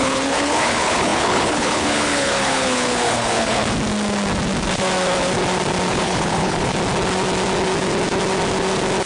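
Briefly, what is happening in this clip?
Race car engine heard loud from inside the cockpit, revving up and down again and again through the gears.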